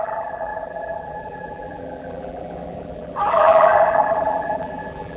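Eerie horror-intro sound: two long, shrill cries held on several pitches at once. The second begins about three seconds in and is louder.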